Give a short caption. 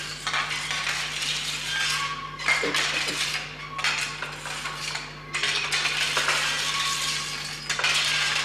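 Light metallic clinking and rustling, with short ringing touches, over a steady low electrical hum.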